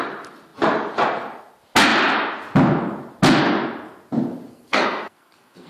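A mallet striking a flooring nailer: about eight hard, irregularly spaced blows in five seconds, each ringing out in a bare, echoing room, stopping a little after five seconds in.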